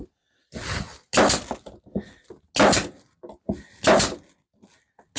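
Pneumatic stapler firing staples into pallet wood, a sharp bang about every second and a third, with fainter clicks and knocks between shots.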